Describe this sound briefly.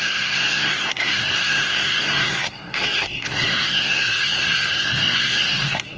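Cordless drill spinning an abrasive hub-cleaning disc against the rusty face of a truck's rear wheel hub, scouring off rust. It makes a steady whine that stops briefly several times as the trigger is let off and squeezed again.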